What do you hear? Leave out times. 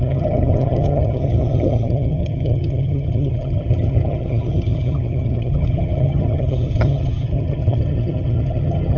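Water movement heard underwater through a camera housing: a steady, muffled low rumble.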